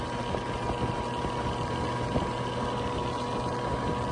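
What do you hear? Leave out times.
Small scooter engine running steadily while riding, with wind buffeting the microphone.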